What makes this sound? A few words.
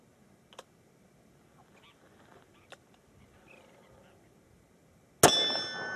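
revolver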